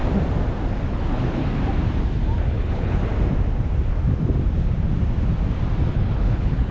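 Storm surf breaking and washing up a sand beach, with gusty wind buffeting the camera's microphone as a steady, heavy rumble underneath.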